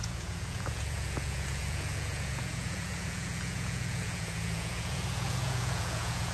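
Mountain creek running over rocks: a steady hiss of rushing water under a low rumble.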